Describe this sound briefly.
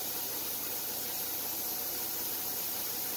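Semi truck's diesel engine idling steadily under a steady hiss.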